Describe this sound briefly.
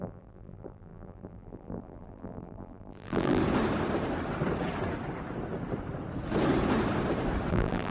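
Thunderstorm.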